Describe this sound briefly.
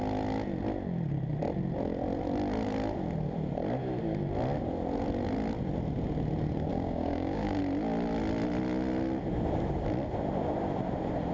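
Motocross bike engine heard from on board, revving hard and falling back again and again as the rider opens and shuts the throttle through the track's sections, with brief drops in pitch at each gear change.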